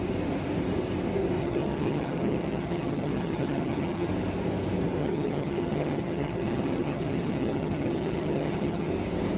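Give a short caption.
Complete automatic rice milling unit running: a steady machine hum with a constant tone, from its motors and blowers.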